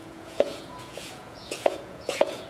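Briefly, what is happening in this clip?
Wooden spatula scraping and knocking against a pan as thick gram-flour (besan) paste in ghee is stirred and roasted. Steady scraping broken by irregular sharp knocks.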